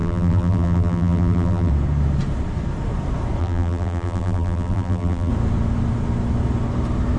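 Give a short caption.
A road vehicle driving: a steady low engine drone over road noise.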